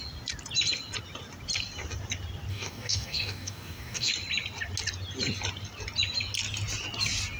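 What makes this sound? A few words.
bird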